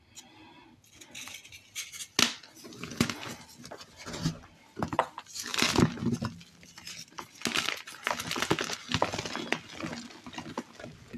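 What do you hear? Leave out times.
Dyed gym chalk, reformed chalk hearts and blocks, being crushed and crumbled by hand.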